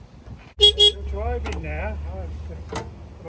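Two short toots of a small railway locomotive's horn about half a second in, over a low rumble, followed by voices.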